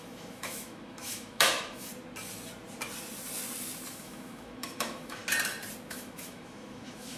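A hand scraper scraping a floury stone worktop clean, in short strokes with scattered sharp clicks and knocks; the loudest knock comes about one and a half seconds in.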